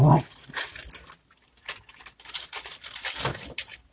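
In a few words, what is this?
fishing tackle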